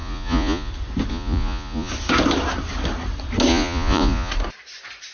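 Hollow plastic knocks and scrapes from a large plastic trash can stuck over a dog's head as the dog bumps around in it, several knocks with the two loudest about half a second apart near the end. The sound stops abruptly about four and a half seconds in.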